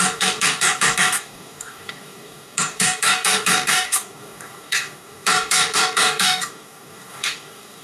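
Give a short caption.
Hammer tapping a pin punch to drive a roll pin into an M1 Garand's front barrel band.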